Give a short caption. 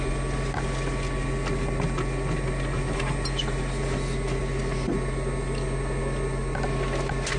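Steady electrical hum with a few thin whining tones above it, inside a parked Antonov An-24 whose propellers are stopped, broken by scattered light clicks.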